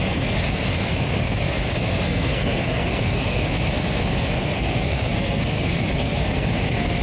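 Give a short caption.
Floodwater pouring through a dam's row of open spillway shutters and crashing into the river below, a steady rushing at constant loudness. The flood release is running with the reservoir full.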